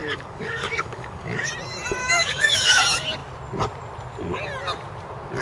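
Wild boar grunting as they root, with one loud, high squeal lasting about a second, a little over one and a half seconds in.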